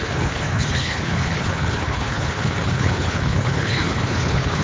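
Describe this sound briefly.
Covered hopper cars of a Canadian National freight train rolling past: a steady rumble of wheels on rail, with a few faint clicks.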